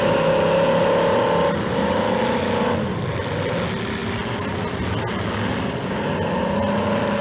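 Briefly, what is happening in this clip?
Several demolition derby cars' engines revving at once, their pitches rising and falling and overlapping.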